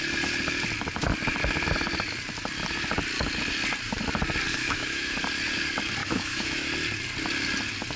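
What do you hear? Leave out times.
Yamaha TT-R125 dirt bike's single-cylinder four-stroke engine running steadily at trail speed, with frequent knocks and rattles from the bike riding over rough dirt.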